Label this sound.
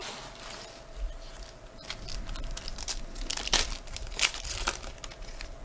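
card pack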